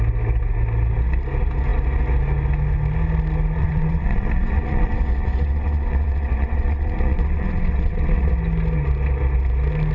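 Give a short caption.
Side-by-side UTV's engine running while driving on a dirt road, heard from the cab, over a steady low rumble.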